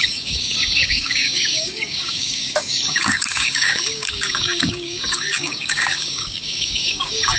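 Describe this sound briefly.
Outdoor riverside ambience: a steady high chirping of birds and insects.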